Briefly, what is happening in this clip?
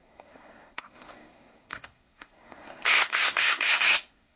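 Metallic clicking and rattling of a hex-shank drill bit being worked in and out of a DeWalt DCF840 impact driver's quick-release chuck, which has been jamming on this bit.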